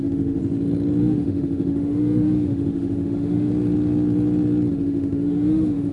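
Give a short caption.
Quad bike (ATV) engine running at a nearly steady pitch while riding over sand.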